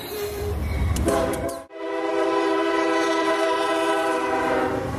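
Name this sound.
train horn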